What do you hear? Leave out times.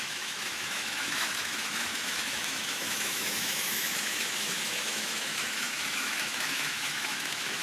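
Plarail Advance toy trains and KATO N-gauge model trains running together on a layout.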